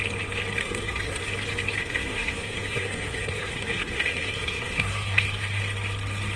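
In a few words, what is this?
washing machine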